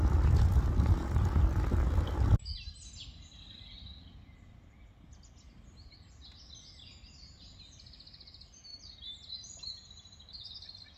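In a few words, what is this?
wind noise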